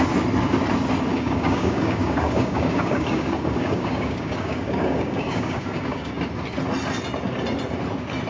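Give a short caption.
O-gauge model train running on three-rail track, with the steady sound of its wheels and several horn blasts from its onboard sound system.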